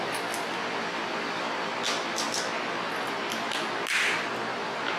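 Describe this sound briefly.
Brass snap fastener on a leather card holder clicking as it is pulled open and pressed shut.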